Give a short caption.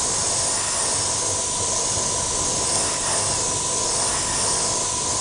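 Airbrush spraying paint in a steady high hiss.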